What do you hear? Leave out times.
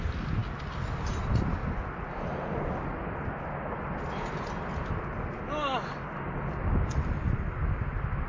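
Wind rumbling steadily on the microphone.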